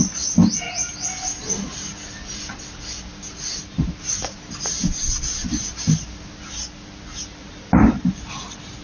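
Felt-tip marker scratching in quick short strokes on sketchbook paper as a child colours in, faint, with a few soft knocks on the table and a louder thump about seven and a half seconds in.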